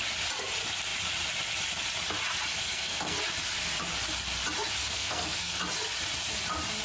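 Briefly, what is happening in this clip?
Pieces of climbing perch sizzling in hot oil with garlic and shallot in a non-stick wok, a steady hiss broken by frequent scrapes and taps of a spatula stirring and turning the fish against the pan. This is the searing stage before the fish is braised.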